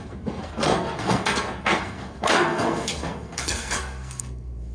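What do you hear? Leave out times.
Hand tin snips cutting galvanized round duct pipe along a marked line.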